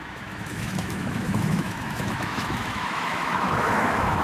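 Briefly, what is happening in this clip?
Hard plastic wheels of a Little Tikes Cozy Coupe ride-on car rolling and rumbling over a paved path as it is pushed.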